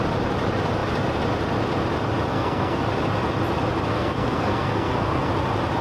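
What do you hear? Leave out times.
British Rail Class 33 diesel locomotive's Sulzer eight-cylinder engine running steadily as the locomotive moves slowly off.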